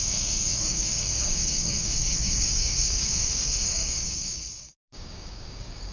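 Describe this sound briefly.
Outdoor ambience from trail-camera recordings: crickets chirping in a steady high trill.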